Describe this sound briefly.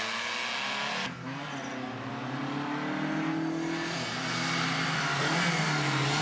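A historic rally car's engine, worked hard through a tight hairpin: the revs climb and drop again and again as the driver shifts gears, brakes and accelerates.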